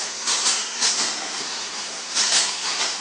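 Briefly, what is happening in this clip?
R46 subway train pulling out of the station.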